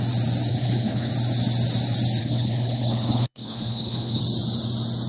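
Chorus of Brood X periodical cicadas: a loud, steady, high-pitched droning hiss. It drops out for an instant about three seconds in.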